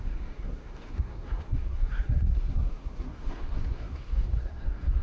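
Wind buffeting the microphone: an uneven low rumble that swells and fades.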